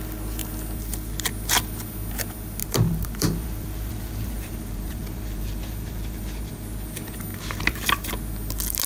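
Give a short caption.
Glossy slime being pressed and peeled out of plastic mould trays by hand.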